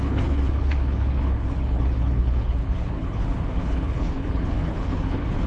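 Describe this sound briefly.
Steady low wind rumble on a bicycle-mounted action camera while riding, mixed with tyre and road noise.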